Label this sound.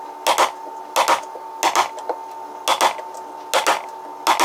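chisel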